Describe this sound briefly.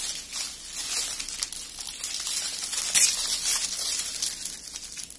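Small plastic bags of diamond painting drills crinkling as they are handled and sorted.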